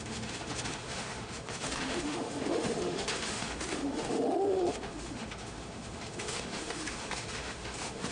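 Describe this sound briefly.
Old German Owl pigeons cooing in about six separate bouts, with sharp clicks and wing flaps in between, as the males fight over females.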